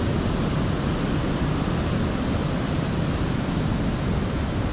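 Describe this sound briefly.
Single-engine piston airplane's engine and propeller running on the ground, heard as a steady, even rush of noise that is strongest in the low range.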